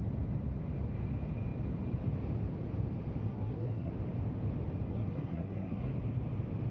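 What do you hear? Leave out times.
Kyushu Shinkansen train heard from inside the passenger cabin, running at speed: a steady, unchanging low rumble with a hiss on top.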